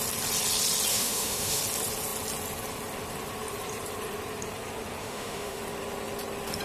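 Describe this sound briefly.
Hot oil sizzling around a flour-battered snapper fillet as it goes into the frying pan.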